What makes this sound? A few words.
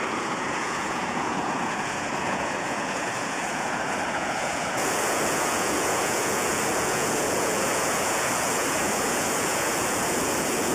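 jet engine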